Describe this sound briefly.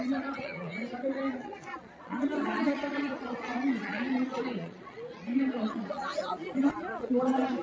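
People chattering: several voices talking back and forth with no break.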